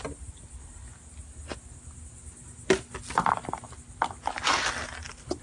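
Handling noise: a sharp click about two and a half seconds in, a few quick knocks right after it, and a brief rustle about four and a half seconds in.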